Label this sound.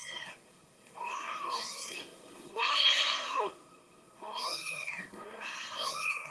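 cat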